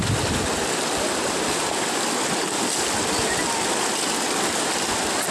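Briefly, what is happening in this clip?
River water flowing, a steady rushing hiss.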